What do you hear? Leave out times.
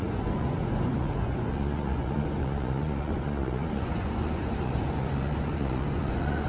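JR E233-1000 series electric train standing at the platform with a steady low hum from its equipment.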